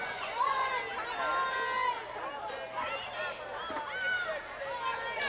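Several spectators' voices talking and calling out, overlapping at times, with no words clear enough to make out.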